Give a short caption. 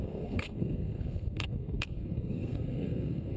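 Airflow buffeting the microphone of a paraglider pilot's camera in flight, a loud, steady low rumble.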